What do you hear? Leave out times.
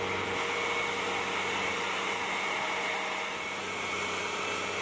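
A heavy tracked vehicle's engine running steadily, a constant drone with a high whine over it.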